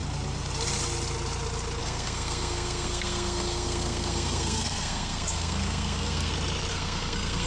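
John Deere 5050 D tractor's three-cylinder diesel engine running steadily under load as the 4WD tractor works its way through deep mud; the engine note eases slightly near the end.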